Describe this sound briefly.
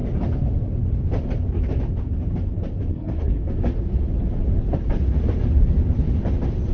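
Mugunghwa passenger train running at speed, heard from inside the carriage: a steady low rumble with irregular clicks of the wheels over the rails.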